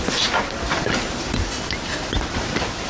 Sounds made with a detergent bottle. Some knocking and gurgle sounds.